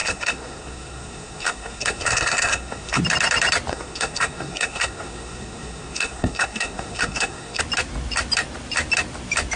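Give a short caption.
Small plastic toy clicking.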